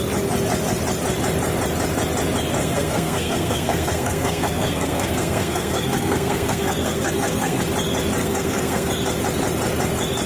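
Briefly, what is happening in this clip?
Mustard oil expeller running, belt-driven by a stationary engine: a loud, steady mechanical drone with a fast, even beat.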